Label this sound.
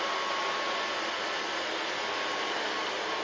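robot vacuum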